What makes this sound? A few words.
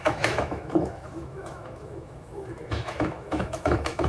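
kitchen utensils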